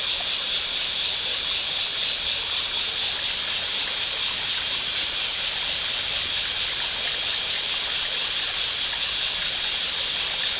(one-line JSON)
{"title": "126縣道, Touwu Township - stream and Cicadas", "date": "2017-09-15 11:08:00", "description": "stream, Cicadas call, Birds sound, Binaural recordings, Sony PCM D100+ Soundman OKM II", "latitude": "24.58", "longitude": "120.93", "altitude": "167", "timezone": "Asia/Taipei"}